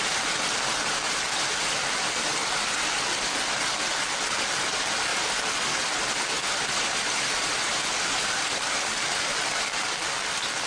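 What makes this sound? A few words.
rain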